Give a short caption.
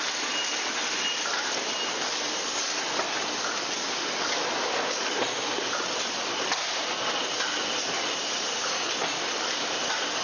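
Beverage filling production line machinery running: a steady mechanical clatter with many small clicks throughout, and a faint high tone that comes and goes a few times.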